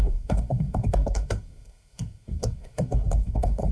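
Typing on a computer keyboard: a quick run of key clicks, a short pause about halfway, then more typing.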